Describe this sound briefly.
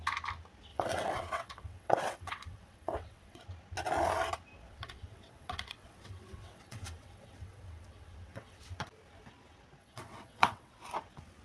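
Kitchen knife scraping chopped red onion across a plastic chopping board and into a bowl.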